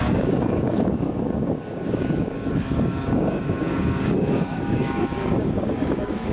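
Petrol engine of a Seagull Edge 540 radio-control model plane (about 26cc) droning steadily as it flies overhead, under heavy wind buffeting on the microphone, which is the loudest sound.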